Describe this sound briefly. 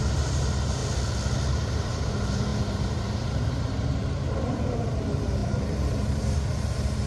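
Hydraulic excavator's diesel engine running steadily under load, its pitch rising and falling as the arm works, while it loads soil into a dump truck. A few sharp knocks are heard.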